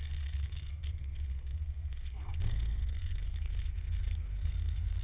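Honda Civic EG8's D15 single-cam four-cylinder running as the car drives, heard as a steady muffled low rumble mixed with wind buffeting on a GoPro mounted outside the car.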